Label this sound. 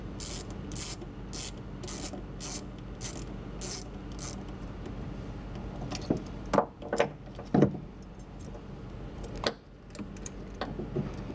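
screwdriver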